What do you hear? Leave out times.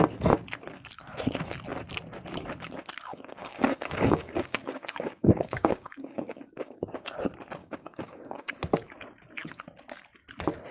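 Close-up chewing and biting: a person eating handfuls of rice by hand.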